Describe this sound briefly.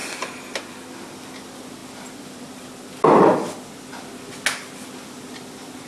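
Kitchen bowls being handled as raw eggs are tipped into a plastic mixing bowl.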